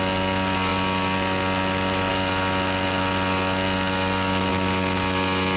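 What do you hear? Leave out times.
Engine of a Sig Kadet Senior model airplane running steadily at an even throttle in flight, heard up close from the onboard camera, its pitch holding constant throughout.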